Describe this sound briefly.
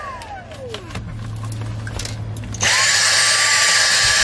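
Dyson cordless handheld vacuum running loud and steady, a rush of air with a high whine.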